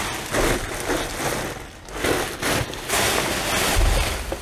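Plastic rubbish bags and wrappings rustling and crinkling in short bursts as they are pulled about by hand, with a dull thump about four seconds in.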